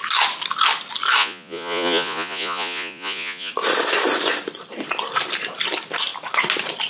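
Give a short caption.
Close-miked eating sounds.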